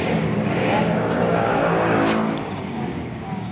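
Suzuki Swift engine running through an aftermarket racing exhaust, revved once: the note rises and falls, then settles back to a steady idle a little under three seconds in. Two light clicks sound just after the middle.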